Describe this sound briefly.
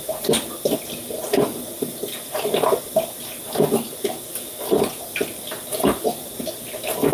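Gulping as makgeolli is drunk straight from a plastic bottle.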